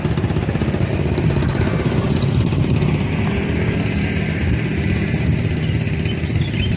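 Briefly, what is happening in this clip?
A small engine running steadily in the background, a low even hum.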